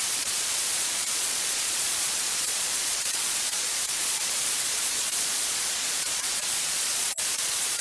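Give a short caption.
Steady white noise: an even hiss, strongest toward the high end.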